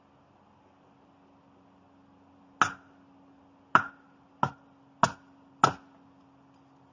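Five sharp chops of a hatchet into a stick of firewood, splitting kindling. The first comes a little under three seconds in, and the rest follow about half a second to a second apart.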